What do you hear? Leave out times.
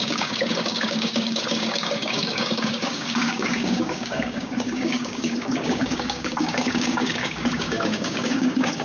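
Water poured from a plastic jug into a plastic bucket, splashing steadily, while concrete densifier is being diluted with water.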